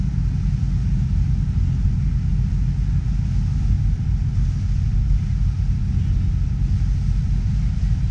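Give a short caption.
A ferry boat's engine running under way: a steady low rumble that holds an even level throughout.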